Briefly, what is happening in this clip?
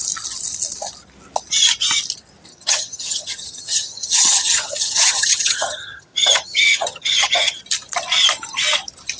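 Palmera cordless electric pruning shears cutting through tree branches: a series of short crunching snips at irregular intervals.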